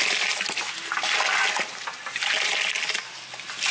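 Washed rice poured by hand from a metal bowl into a large pot of boiling water, splashing and pattering into the water in about four bursts, roughly one every second.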